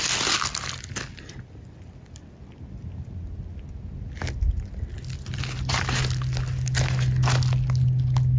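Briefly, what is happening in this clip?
Footsteps crunching and rustling through dry leaf litter, in two spells.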